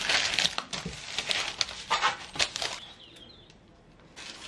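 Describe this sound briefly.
Puff pastry being handled on a parchment-lined baking tray.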